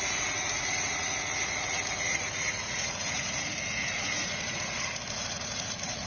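Stick-welding arc crackling steadily as a 6010 electrode lays the root pass on a steel pipeline joint, over the steady drone of an engine running.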